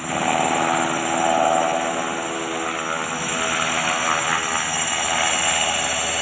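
Military helicopter running close by: a steady high turbine whine over the engine and rotor noise. It begins suddenly a moment in.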